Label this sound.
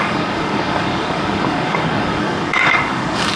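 wooden spoon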